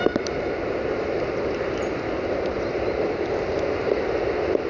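LDE2100 (060-DA) diesel-electric locomotive approaching with a freight train, its Sulzer diesel engine running steadily under a hiss of rain. A few sharp clicks come just after the start and twice near the end.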